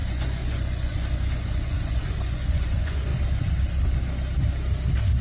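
Daihatsu Terios 4x4's engine running at low revs as it crawls slowly over a rutted gravel track.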